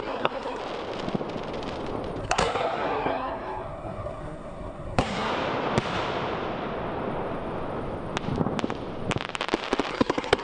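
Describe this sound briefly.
Fireworks display firing without a break: a dense run of shell bursts and crackle, with many sharp bangs.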